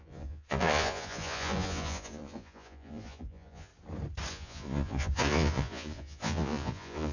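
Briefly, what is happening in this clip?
Plastic-bladed snow shovel scraping and scooping snow off a wooden deck, stroke after stroke at an uneven pace, with a sharp knock of the blade now and then.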